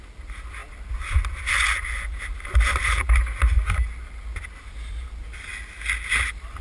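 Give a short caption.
Snow crunching and packing under boots and gloved hands in irregular bursts, with a few dull knocks and a steady low wind rumble on the helmet camera's microphone.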